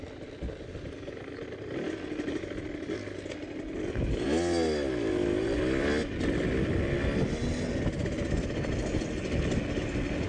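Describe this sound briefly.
Small dirt bike's engine running at low revs.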